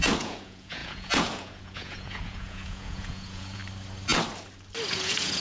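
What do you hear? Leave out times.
Shotgun firing at doves.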